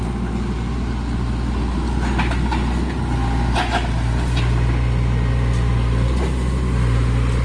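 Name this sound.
excavator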